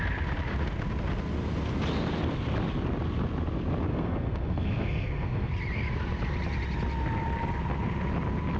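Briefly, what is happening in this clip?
Rental go-kart engine running flat out, heard on board with heavy wind noise; its pitch climbs and falls as the kart speeds up and slows.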